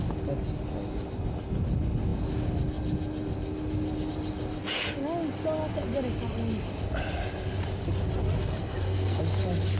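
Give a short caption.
Ride on the Falcon SuperChair chairlift.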